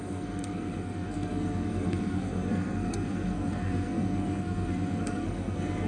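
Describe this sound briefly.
Sharp clicks and light taps of kitchen utensils, a plastic egg slicer and a metal server handling boiled egg on a plate, over a steady low hum with a faint constant tone.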